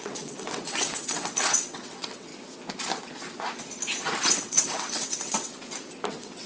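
Puppies scrabbling at the fabric and mesh wall of a soft playpen: irregular spurts of scratching and rustling as they climb.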